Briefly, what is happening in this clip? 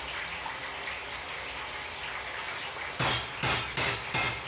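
Kitchen knife chopping on a cutting board.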